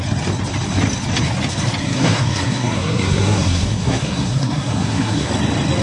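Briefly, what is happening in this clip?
Small motorcycle engine running steadily as it rides along.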